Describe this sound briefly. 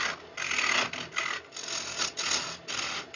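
A 3/8 bowl gouge cutting into a spinning locust-wood blank on a lathe, hollowing the mortar, with a rough scraping, rasping sound. The cuts come in repeated passes with short breaks.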